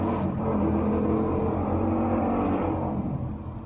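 Loud road vehicle going past on a city street, its steady engine drone fading away near the end.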